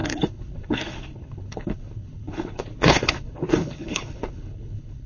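Plastic doll-sized toy SUV being handled: scattered clicks and rattles of its plastic parts, with a sharp knock about three seconds in.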